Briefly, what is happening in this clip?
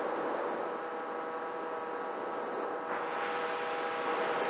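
Radio-controlled model plane's motor and propeller running at a steady pitch, heard from a camera on the plane over a rushing of wind.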